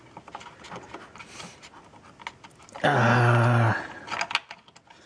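Scattered light clicks of hands handling plastic parts and connectors in an engine bay. About three seconds in comes a man's low grunt, held at one pitch for about a second.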